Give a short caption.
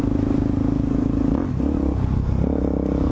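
A 2009 Suzuki DR-Z400SM supermoto's single-cylinder four-stroke engine under way at a steady pitch.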